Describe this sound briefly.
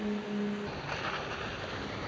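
Twin 4.3-litre V6 petrol engines of a Princess 266 Riviera powerboat running flat out, a steady engine note over the rush of water and wind.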